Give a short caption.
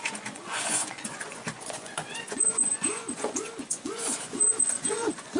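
Small wet clicks and smacks of eating rice by hand.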